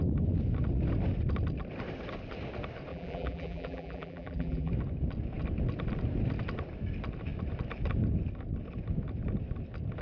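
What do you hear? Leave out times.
Skis sliding and scraping over snow through a run of turns, with wind buffeting the camera microphone. The low rumble swells loudly several times.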